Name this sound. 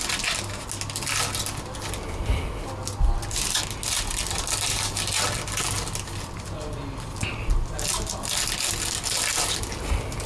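card pack wrapper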